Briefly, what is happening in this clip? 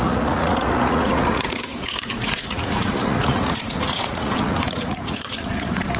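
A dog chewing raw meat and bone: wet smacking with many sharp crunches and cracks, in rapid, uneven succession.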